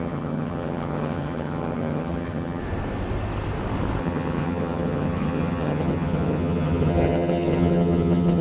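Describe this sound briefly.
Street traffic.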